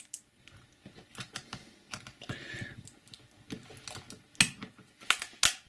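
Fingers picking and scratching at the tape on a small taped-up plastic capsule, a run of sharp plastic clicks and ticks that come faster and louder in the second half, with a short scrape about two and a half seconds in.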